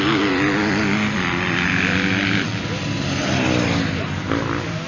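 Several motocross bikes' engines revving on the track, pitches overlapping and rising and falling as the riders work the throttle.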